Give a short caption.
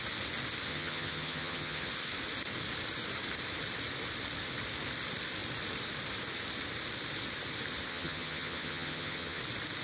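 Heavy rain pouring down steadily in a dense, even hiss, with scattered sharp taps of single drops striking close by.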